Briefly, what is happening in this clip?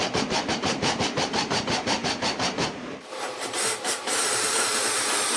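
20V cordless drill boring through a router insert plate into a plywood table top.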